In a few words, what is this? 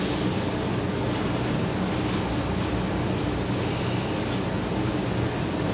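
room tone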